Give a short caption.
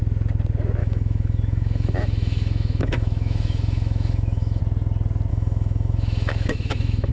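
Can-Am Ryker 900's three-cylinder engine idling steadily at a standstill. Over it come scattered clicks and knocks and soft rubbing close to the microphone as a cloth is worked over the machine.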